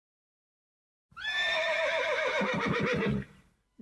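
A horse whinnying once: a single long, quavering call that starts about a second in, rises at first, and trails off after about two seconds.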